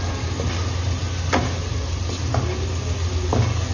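Thick masala paste sizzling in oil in a non-stick pan while a wooden spatula stirs and scrapes it, with a scraping stroke about once a second. This is the masala being roasted (bhuna). A steady low hum runs underneath.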